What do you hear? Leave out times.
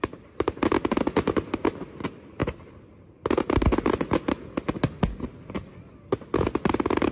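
Aerial fireworks display.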